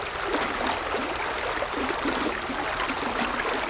Soundscapes > Nature
A recording of water in a stream passing through a flume.
Re, flume, water, ambience, field, flowing, recording